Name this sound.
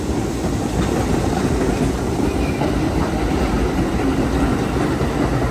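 subway train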